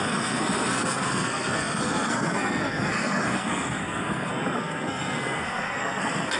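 Steady rushing noise of wind on the microphone over flowing river water.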